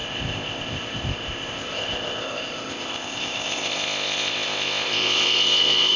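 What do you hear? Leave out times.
2001 GE Quiet-Aire window air conditioner running with its LG compressor and fan on.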